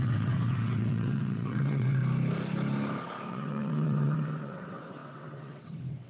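A low vehicle engine hum, swelling about two seconds in and again about four seconds in, then fading near the end.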